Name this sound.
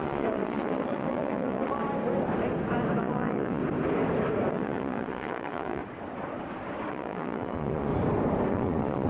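jet aircraft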